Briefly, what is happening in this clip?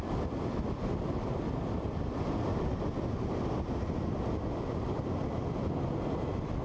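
Kawasaki Ninja 300's parallel-twin engine running steadily at road speed, mixed with heavy wind rush on the microphone.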